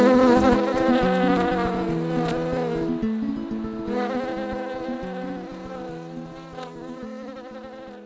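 A bee buzzing close by as it works poppy flowers, wavering in pitch and fading away toward the end.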